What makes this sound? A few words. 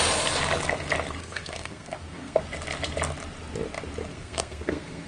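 pouring liquid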